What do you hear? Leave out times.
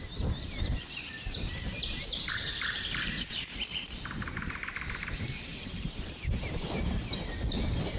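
Small songbirds chirping and trilling in many short, quick calls.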